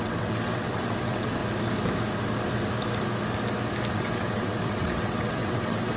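Hot coffee pouring from a French press into a ceramic mug: a thin, steady trickle of liquid over a continuous background hiss and hum.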